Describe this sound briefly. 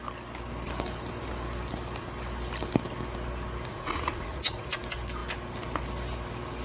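Someone chewing a dried, crunchy scorpion with the mouth, making scattered small crunches and clicks at irregular intervals over a steady low hum.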